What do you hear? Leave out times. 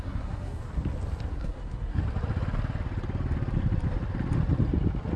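Motorbike engine running while riding over a rough, rocky dirt track, with wind rumbling on the microphone.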